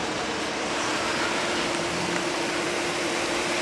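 Steady machine hum with one constant mid-pitched tone over an even background hiss.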